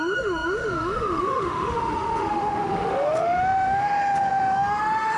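Fire engine siren: a slow wail that falls and then rises again, with a fast yelp warbling about three times a second over it. It cuts off suddenly near the end.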